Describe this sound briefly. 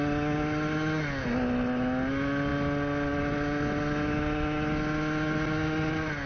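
Single-cylinder two-stroke engine of a 1980 Kawasaki KDX 175 dirt bike, running without a silencer, accelerating hard up through the gears.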